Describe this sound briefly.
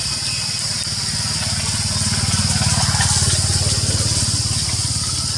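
Outdoor ambience: a steady high insect drone.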